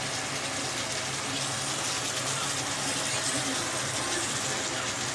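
Chicken curry sizzling and bubbling steadily in an iron kadai over a gas flame.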